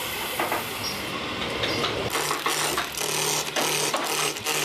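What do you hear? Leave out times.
Wood lathe spinning a chair-leg blank while a hand-held turning tool works the wood: a steady hiss with rapid, irregular scratchy ticks.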